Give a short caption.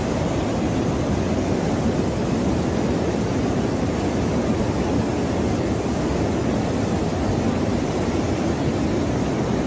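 Steady, unbroken roar of rushing water, like a flooded river in spate, holding one level throughout, with a couple of brief knocks.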